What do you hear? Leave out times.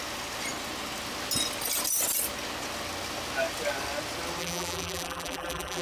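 Steady hiss of a Carlisle CC lampworking torch burning.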